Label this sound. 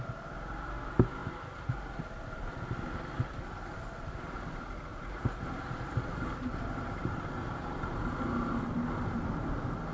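motorcycle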